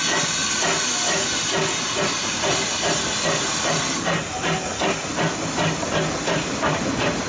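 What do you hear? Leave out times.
GWR 1600-class pannier tank locomotive starting a train: steam hissing from the open cylinder drain cocks.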